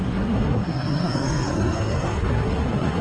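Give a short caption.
Loud steady rumble of passing vehicles.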